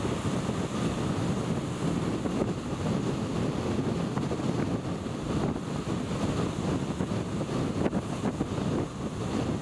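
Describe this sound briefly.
Wind buffeting the microphone over the steady wash of heavy ocean surf breaking on rocks.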